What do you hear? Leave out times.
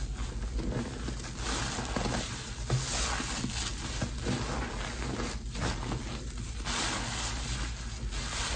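Hands squeezing and kneading a thick foamy paste of Ajax cleanser, Tide powder and boiled bar soap in a metal bowl, working a sponge through it: wet squishing with a continuous crackle of foam and many irregular small pops.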